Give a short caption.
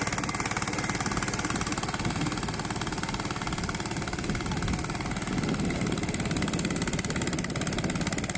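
Samyak power tiller's single-cylinder diesel engine running steadily under load while its cage wheels churn through wet paddy mud.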